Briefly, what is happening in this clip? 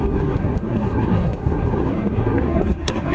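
Steady road and engine noise inside a moving vehicle on a wet road.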